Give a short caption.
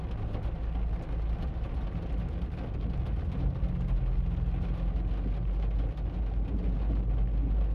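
Steady rain and city street traffic: vehicle engines and tyres going by on wet road, with a low rumble throughout.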